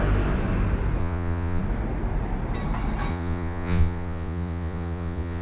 Linsen N. Rd., Zhongshan Dist. - Walking through the small streets
Walking through the small streets, Environmental sounds, Traffic Sound, Binaural recordings, Zoom H4n+ Soundman OKM II